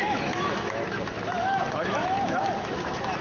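Footfalls of a pack of marathon runners on the road, mixed with people's voices calling out around them, and a few sharp clicks.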